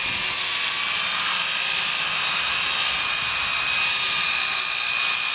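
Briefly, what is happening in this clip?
Electric drill running steadily with a sandpaper disc on a backing pad, sanding a cloudy plastic headlight lens. Its whine sags slightly in pitch now and then, with scattered scuffs and knocks of the pad against the lens.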